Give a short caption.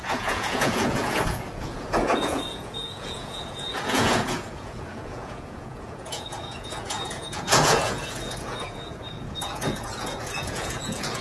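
Highway traffic noise: a steady rumble of tyres and engines, with about five louder whooshes of trucks and motorbikes passing close by.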